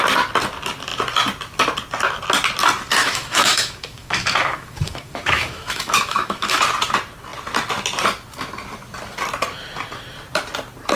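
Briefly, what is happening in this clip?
Cardboard box and plastic packaging of a diecast model truck being ripped open and handled.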